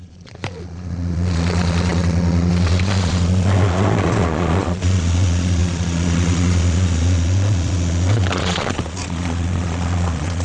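Chevrolet Silverado pickup truck's engine running at low revs as the truck rolls slowly past on gravel, coming in about a second in and holding steady. Crunching from the tyres on the gravel comes and goes.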